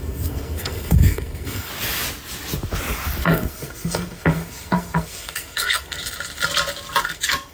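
Sounds of a person on a toilet: one short, low thump a little over half a second in, then a run of light clicks and clattering knocks that stop near the end.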